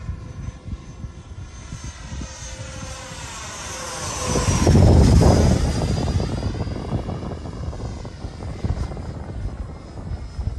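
Freewing F-18 90 mm electric ducted fan jet making a fast flyby. The fan whine grows louder, peaks about five seconds in as the jet passes, drops in pitch, and fades. Wind buffets the microphone throughout.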